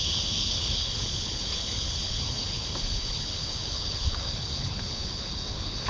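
Steady high-pitched insect chorus, easing a little about half a second in, over a low rumble. A few faint clicks come through as a caught sunfish is handled.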